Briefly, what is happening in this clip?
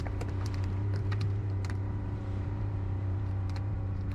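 Small fishing boat's motor running steadily at an even pitch, with light ticks and knocks scattered through it.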